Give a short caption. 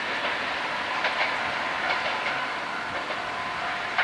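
A Tsugaru Railway diesel railcar running away down the line, a steady running noise with scattered clicks of its wheels over the rail joints.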